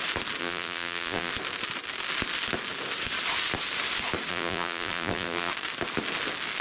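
Many fireworks going off at once: a continuous crackling hiss of burning stars and sparks, broken by sharp bangs of bursting shells and firecrackers at irregular intervals, about three a second.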